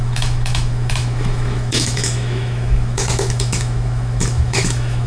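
Typing on a computer keyboard: a run of irregular keystroke clicks, over a steady low hum.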